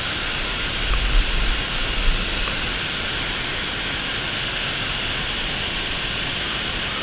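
Steady rushing hiss of a river waterfall, water pouring over rock ledges below a dam spillway, with a few low thuds on the microphone between about a half and two and a half seconds in.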